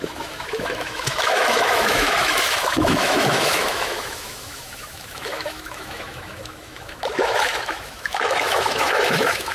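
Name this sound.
water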